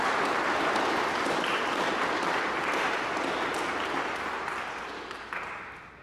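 A congregation of schoolchildren applauding, with the clapping fading away over the last second or two.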